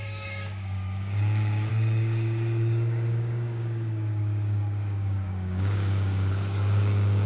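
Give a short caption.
A pulling vehicle's engine under heavy load as it drags a weight-transfer sled. It runs hard and steady.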